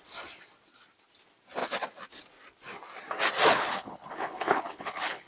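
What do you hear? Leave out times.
Freshly cut green leafy branches rustling and crackling faintly in irregular bursts as they are spread and pressed flat over the ground by hand.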